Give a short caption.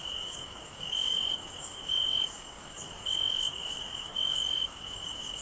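Crickets chirping at night.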